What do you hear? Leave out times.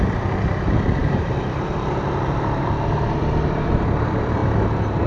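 Motorcycle engine running steadily while riding at moderate speed, with a constant low hum and road and wind noise.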